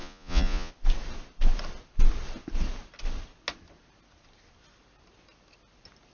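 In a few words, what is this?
handling noise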